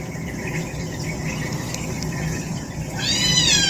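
A blue British Shorthair kitten gives one short, high-pitched mew near the end, falling in pitch as it closes.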